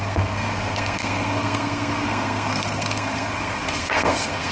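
A steady low hum with a few faint ticks of a small screwdriver on brass screws in a metal lid, then a couple of louder knocks about four seconds in as the metal lid is handled.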